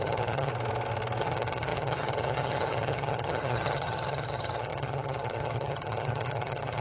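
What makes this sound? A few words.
key cutting machine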